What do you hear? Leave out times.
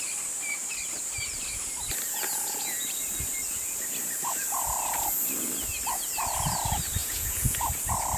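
Bushveld outdoor sound: a steady high-pitched drone of insects.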